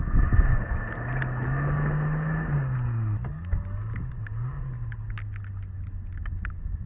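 Suzuki Samurai 4x4 engine working on a rocky climb. At first it is a rough, noisy rumble. Then the engine note rises and falls under the throttle, with two quick blips about three and a half and four and a half seconds in, and settles to a low steady note, with scattered sharp clicks in the second half.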